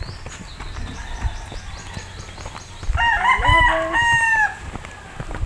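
A rooster crowing once, about halfway through: a few short notes and then a longer held note that falls away at the end.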